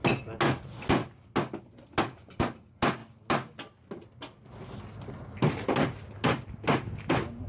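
Hammer blows on wood in two runs of quick, even strikes, about two or three a second: some nine blows, a pause of about two seconds, then six more.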